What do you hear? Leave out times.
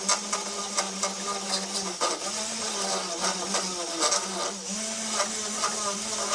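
Corded electric drill running steadily as it bores the lock mortise in the edge of a wooden door through a mortising jig, its motor pitch wavering slightly under load.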